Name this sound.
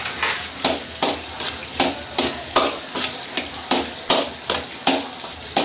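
wok stirring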